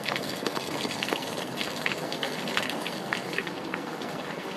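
Rain falling steadily, with many small drop ticks pattering through an even hiss.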